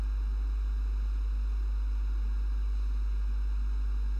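Steady low electrical hum with faint hiss above it, unchanging throughout.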